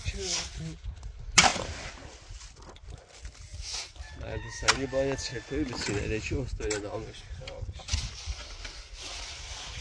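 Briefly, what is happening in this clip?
Concrete blocks being set into wet mortar by hand: scattered knocks and taps as blocks are pressed and tapped into place. Later comes a longer stretch of scraping and rubbing with small knocks, as mortar is worked along the top of the block wall.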